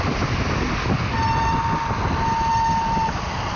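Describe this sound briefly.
Wind buffeting the microphone over the rumble of a drift trike's wheels rolling fast downhill on asphalt.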